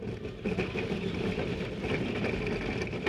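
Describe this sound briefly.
Family roller coaster train running on its steel track, a loud steady rumble with a whine from the wheels.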